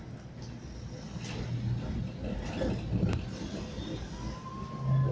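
Interior of a moving tram: a steady low rumble of the wheels running on the rails, with a sharp click about two and a half seconds in and a thin whine for about a second near the end.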